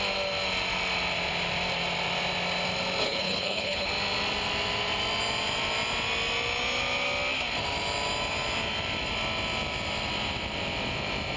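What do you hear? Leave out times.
Yamaha FZ6 inline-four sport bike engine running hard on a race track.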